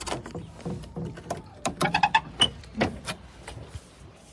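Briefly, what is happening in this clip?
Wooden smokehouse door being unlatched and swung open: a series of knocks and rattles.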